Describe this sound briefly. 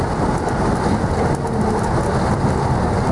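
Narrow-gauge field-railway train heard from an open passenger car: a rumbling rolling noise of wheels on the track.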